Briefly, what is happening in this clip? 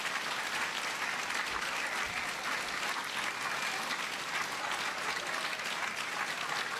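Audience applauding steadily, a dense even clapping from a large room of seated guests.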